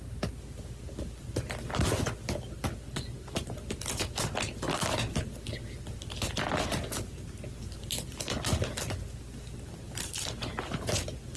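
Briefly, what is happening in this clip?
Cardboard Squishmallow hang tags being handled and flipped through one by one as they are counted: irregular light rustling and crinkling with small sharp taps.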